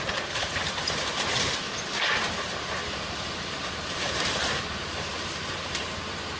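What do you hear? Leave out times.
John Deere excavator's diesel engine running steadily as its grapple works a pile of house-demolition debris. Intermittent crashes and clatter of splintering wood and sheet metal come through.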